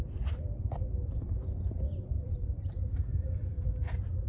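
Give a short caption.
Outdoor wind rumbling on the microphone.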